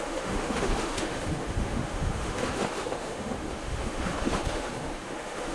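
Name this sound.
sea waves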